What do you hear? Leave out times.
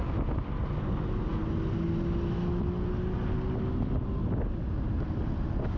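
Steady wind rushing over the microphone of a moving motorcycle, with the bike and surrounding traffic running beneath it.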